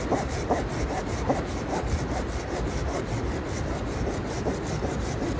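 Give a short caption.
Hand saw cutting through a wooden branch with quick, even back-and-forth strokes.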